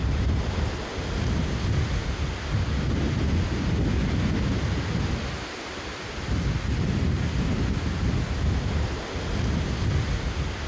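Ocean surf washing onto a sandy beach, a continuous rush, with wind buffeting the microphone in low gusts. It eases briefly about five and a half seconds in.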